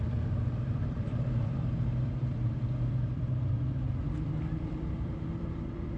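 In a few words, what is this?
speedboat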